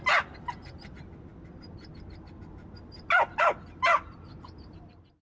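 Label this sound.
dog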